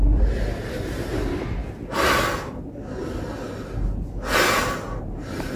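A man's forceful breaths out through the mouth, one on each raise of the dumbbells in lateral raises: three short puffs about two and a half seconds apart.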